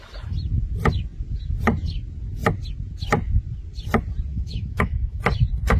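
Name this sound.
knife chopping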